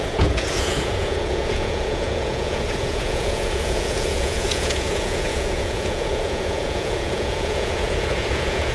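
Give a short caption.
Car sounds.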